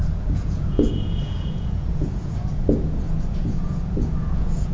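Marker pen writing on a whiteboard: faint short strokes and light taps at uneven intervals, over a low steady room hum.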